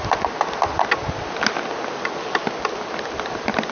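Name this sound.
clicks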